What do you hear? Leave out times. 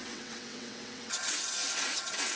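Woodworking band saw running and cutting a block of wood.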